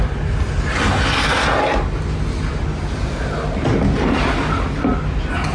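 Plastic reptile tub being handled and slid: a scraping rustle about one and a half seconds in, then a few sharp plastic knocks.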